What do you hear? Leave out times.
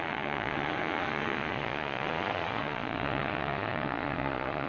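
Tractor-driven wheat thresher running steadily while wheat straw is fed into it: a dense, constant mechanical rush over the even note of the Belarus tractor's diesel engine driving it.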